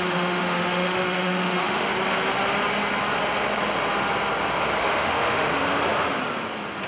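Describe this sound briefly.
A self-propelled Claas Jaguar forage harvester runs steadily, with a constant machinery drone and hum, as it chops silage maize and blows it through its spout into a silage truck driving alongside.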